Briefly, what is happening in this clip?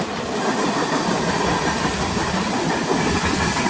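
Freight cars of a mixed freight train, tank cars and covered hoppers, rolling past close by: steel wheels on the rails making a steady, loud rolling noise that swells and eases slightly as the cars go by.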